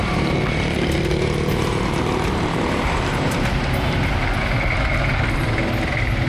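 Steady wind rumble on a handlebar-mounted camera's microphone while riding a bicycle along a city street, mixed with the sound of nearby motor traffic.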